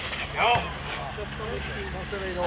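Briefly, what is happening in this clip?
Futnet ball being kicked back and forth and bouncing on a clay court, heard as irregular sharp knocks through the rally.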